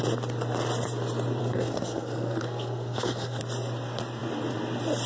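Household handling noises: scattered clicks and knocks, the loudest cluster about one and a half seconds in, with a few brief scraping sounds over a steady low hum.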